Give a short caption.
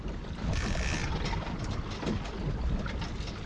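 Outboard motor running as the boat trolls, with wind buffeting the microphone and water washing past the stern.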